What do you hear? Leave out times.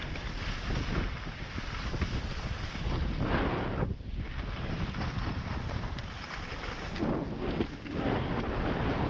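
Wind rushing over the microphone of a camera carried by a skier in motion, mixed with the hiss and scrape of skis sliding on packed snow.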